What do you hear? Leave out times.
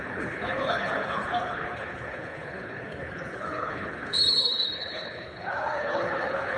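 Voices of spectators and coaches echoing in a school gym during a wrestling bout, with three short, high referee's whistle blasts spread through it.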